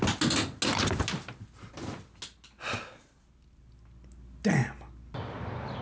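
Clothes and hangers being shoved and tossed about in a wardrobe closet: a quick clatter of knocks and rustles for the first second and a half, then a few scattered clicks before it goes quiet.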